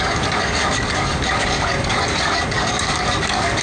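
Wire balloon whisk beaten round a pot of hot milk-and-flour pudding, a busy run of small scrapes and clicks as the wires hit the pot. The pudding is whisked nonstop as it heats so it thickens without forming lumps.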